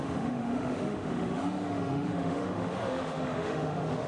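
Several dirt-track modified race cars running together at speed, their V8 engines overlapping in wavering notes that rise and fall as the pack goes round the oval.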